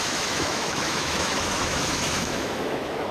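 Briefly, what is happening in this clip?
Surf washing and splashing against granite jetty boulders, with wind buffeting the microphone.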